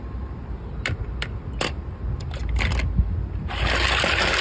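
Small toy cars being handled: several light clicks, then about a second of rustling scrape near the end, over a steady low rumble.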